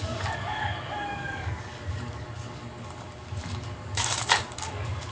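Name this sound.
coins and rooster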